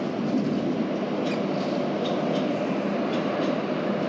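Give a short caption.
Inside a moving R32 subway car.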